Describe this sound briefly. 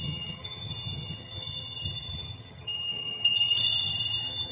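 Metal chimes tinkling, clear high notes at several pitches ringing on and overlapping one another.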